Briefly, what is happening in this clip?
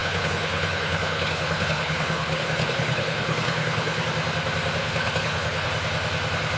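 2017 Yamaha V-Max's 1,679 cc V4 engine idling steadily, just after being started.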